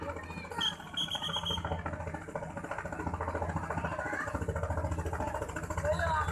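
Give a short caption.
Small two-bladed light helicopter approaching and descending to land, its pulsing rotor beat growing steadily louder.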